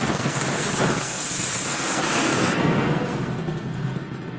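Compressed air hissing from a hand-held hose nozzle blown into the tubes of a radiator core; the hiss cuts back sharply about two and a half seconds in.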